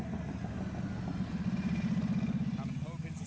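An engine running steadily close by, a low pulsing rumble that swells a little about halfway through, with faint voices near the end.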